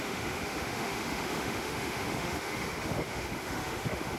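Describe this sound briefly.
Water rushing over the open spillway gates of a concrete dam and crashing into the churning pool at its foot: a loud, steady roar of falling water.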